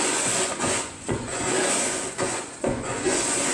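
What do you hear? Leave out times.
Hands rounding a ball of pizza dough on a floured wooden board: soft rubbing and dragging strokes.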